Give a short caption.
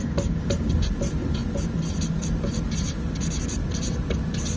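Dry-erase marker writing on a whiteboard surface: many short, quick strokes as words are written out, over a faint steady low hum.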